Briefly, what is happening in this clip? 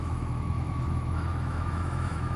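Honda CBR1100XX Blackbird's inline-four engine running steadily at low speed as the bike rolls slowly, a continuous low rumble with a thin steady whine above it.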